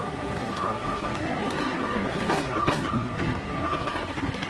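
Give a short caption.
Steady traffic and wind noise at an airport kerb.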